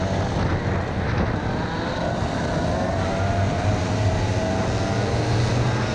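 Two-stroke IAME X30 racing kart engines running at full throttle, heard from onboard the driver's own kart with other karts close by. The engine pitch climbs as the kart accelerates out of a corner onto the straight.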